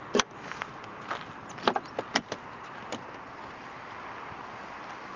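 Car body hardware clicking and knocking: the metal fuel filler flap snaps shut with a sharp click about half a second in, then the rear door's handle and latch clatter as the door is unlatched and swung open, over a steady background hiss.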